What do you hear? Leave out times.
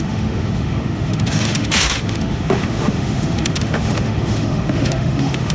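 Steady low supermarket background rumble, with rustling and small clicks as fruit is handled in a cardboard produce box.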